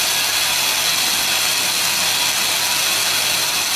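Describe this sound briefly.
Endodontic contra-angle handpiece spinning a rotary file in a root canal, giving a steady high-pitched mechanical whine with a geared rattle that does not change.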